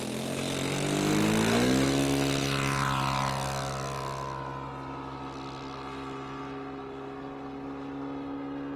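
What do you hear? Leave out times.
Radio-controlled Ju 87 Stuka scale model's engine and propeller in flight.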